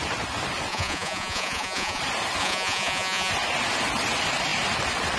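Coaches of the 12023 Howrah–Patna Jan Shatabdi Express passing close by at speed: a steady rush of air and wheel noise, growing louder about three and a half seconds in.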